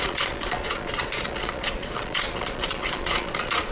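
Tarot cards being shuffled and handled, a run of quick, irregular light clicks and flicks of card on card.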